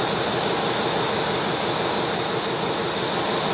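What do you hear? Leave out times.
Ship's engine-room machinery running: a loud, steady roar with a constant hum and a high whine. With the main engine opened up for exhaust-valve work, this is background machinery such as generators and ventilation, not the main engine itself.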